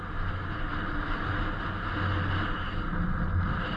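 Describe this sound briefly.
Steady wind and road noise from riding an Inmotion V8 electric unicycle across asphalt.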